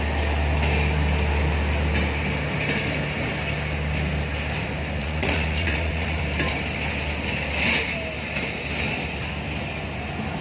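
Pakistan Railways passenger coaches rolling slowly past on an arriving train: a steady rumble and clatter of wheels on the rails, with a few louder knocks. A low hum from the passing power van fades out about two and a half seconds in.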